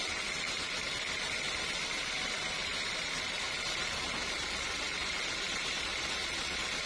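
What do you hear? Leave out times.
Sawmill machinery running steadily while a large mahogany log is sawn into slabs: a constant mechanical drone with a high whine and no breaks.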